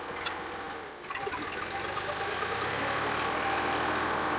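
Tractor engine running steadily under load as it pulls a two-disc plough through the soil, growing louder from about a second in as the tractor comes closer.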